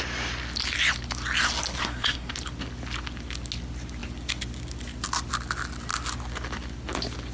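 A person biting into and chewing a small crunchy snack close to the microphone: sharp, irregular crunches, several in a few seconds, with quieter chewing between them.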